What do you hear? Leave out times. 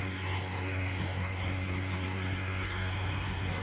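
Heavy diesel engines of asphalt paving machinery running steadily.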